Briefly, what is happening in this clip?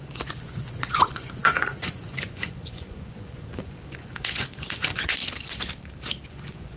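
Orange store-bought slime being handled and stretched, giving sharp sticky pops and crackles.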